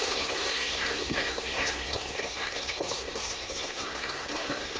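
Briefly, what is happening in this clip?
Marinated chicken pieces sizzling in hot oil in a clay cooking pot (mati handi), with scattered small pops and crackles; the sizzle grows gradually quieter.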